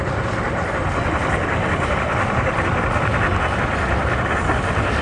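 Boat engines running at low speed by the ramp: a steady low hum.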